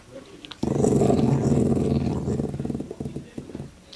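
Cavalier King Charles spaniel growling over its meaty bone, warning off whoever comes near it. One low, rough growl starts suddenly about a second in and fades out after about two and a half seconds.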